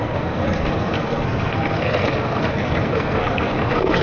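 Liquid poured in a steady stream from a plastic jug into a metal camp pot, trickling and splashing, with small ticks growing busier near the end.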